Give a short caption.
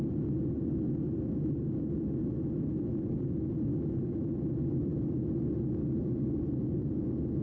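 Steady jet airliner cabin noise heard from a window seat over the wing.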